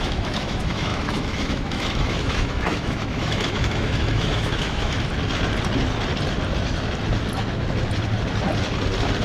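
City street ambience: a steady low rumble with scattered light clicks and taps.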